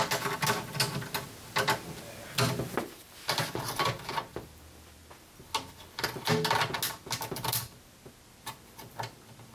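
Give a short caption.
Scattered light clicks and taps, in irregular clusters, of plastic leveler caps being fitted onto metal tub legs and a Phillips screwdriver working at the holes in the legs.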